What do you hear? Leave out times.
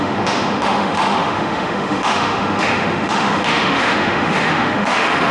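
Dry cereal poured from a box into a bowl.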